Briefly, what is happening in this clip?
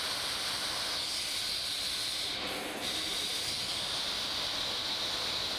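Tegras Multipro duct-cleaning robot running on compressed air, its pneumatic motor spinning the rotary brush inside a steel duct: a loud, steady hiss.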